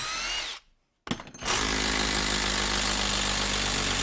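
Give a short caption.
Kobalt 24-volt brushless quarter-inch hex impact driver hammering four screws out of wood in reverse, one after another.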